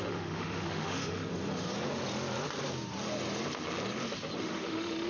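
Sand rail dune buggy engines revving hard at full throttle as two buggies drag race side by side on sand, their pitch rising and falling as they accelerate away.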